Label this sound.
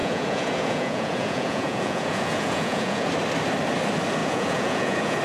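freight train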